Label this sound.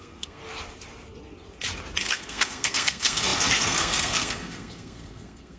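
chain-link fence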